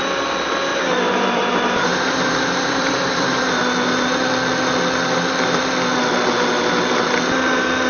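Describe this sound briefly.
DeWalt cordless electric chainsaw ripping lengthwise through a long wooden beam: a steady motor whine with the noise of the chain cutting.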